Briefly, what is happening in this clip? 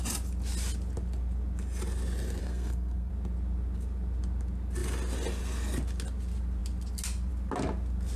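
Folding knife blade scraping and slicing along the packing tape of a cardboard shipping box, with scattered clicks and rustles of handling.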